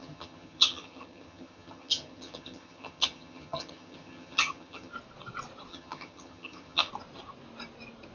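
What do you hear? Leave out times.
Close-up eating sounds of a man chewing fried squid, fish, chicken and rice with his mouth open: irregular wet smacks and clicks.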